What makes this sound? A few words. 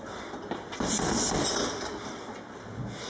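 punching bag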